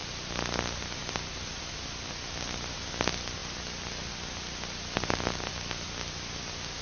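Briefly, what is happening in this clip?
Steady hiss and low hum of an old analog videotape transfer with no programme sound, broken by a few faint crackles and clicks.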